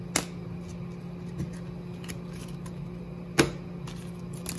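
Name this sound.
card pack wrapper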